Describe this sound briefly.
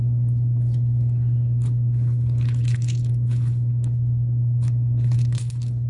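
Clear gummy slime packed with bingsu beads, fishbowl beads and pearls being squished and pressed by hand.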